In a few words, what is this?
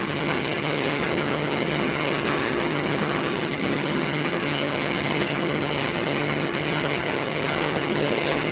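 freight train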